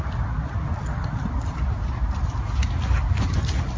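Hoofbeats of a Morgan horse moving around a dirt arena, heard as irregular soft thuds and sharper ticks that become more frequent in the second half, over a steady low rumble on the microphone.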